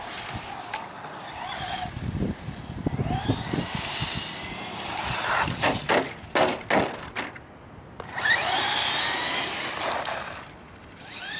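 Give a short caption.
Brushless electric motor and drivetrain of a Traxxas Slash 4x4 RC truck whining up and down in repeated bursts of throttle and braking, with short lulls between runs.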